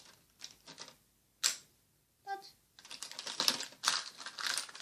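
Small plastic makeup items clattering and knocking as a basket of makeup is rummaged through by hand. There is a sharp knock about one and a half seconds in, and denser rattling through the last two seconds.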